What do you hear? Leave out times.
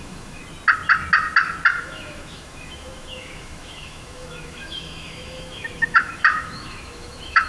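Wild turkey toms gobbling.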